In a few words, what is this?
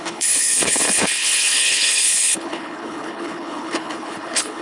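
power tool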